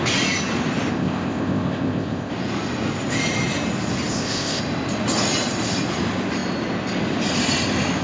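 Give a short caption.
Double-stack intermodal container train rolling past at a crossing: a loud, steady rumble of well cars on the rails, with high screeches from the wheels coming and going.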